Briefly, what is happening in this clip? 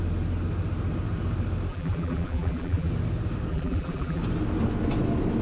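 Diesel engines of a self-propelled crop sprayer and a John Deere 4640 tractor running as the stuck sprayer is pulled free.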